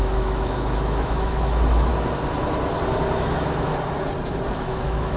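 Semi truck driving, heard from inside the cab: the diesel engine and road noise make a steady low drone.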